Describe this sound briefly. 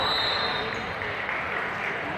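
Basketball game in a gym: spectators talking and a basketball dribbling on the hardwood floor.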